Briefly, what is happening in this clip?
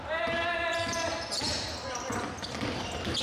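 A basketball bouncing on a sports-hall court during live play, with repeated sharp strikes, mixed with shouting voices in the large hall.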